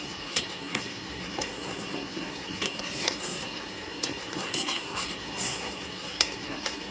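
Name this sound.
chopsticks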